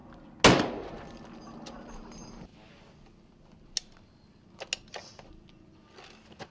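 A single shot from a Barrett .50-calibre sniper rifle about half a second in, echoing for about two seconds. Later, a few sharp metallic clicks as the rifle's magazine is released and pulled out.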